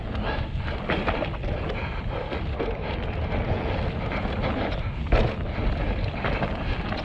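Mountain bike rattling over a rough, rocky trail: tyres on rock and repeated knocks from the bike, with wind rumbling on the microphone. A heavier knock about five seconds in.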